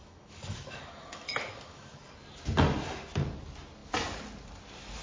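Plywood pieces being handled on a wooden workbench: a series of separate knocks and scrapes as the boards are slid and set down, the loudest about two and a half seconds in and again near the end.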